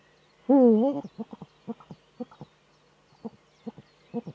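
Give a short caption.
Male Eurasian eagle owl giving courtship calls at the nest site.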